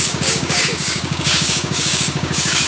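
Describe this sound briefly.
Metal rubbing and scraping in repeated short bursts as a motorcycle rear brake caliper is worked by hand with pliers, over a steady low machine hum.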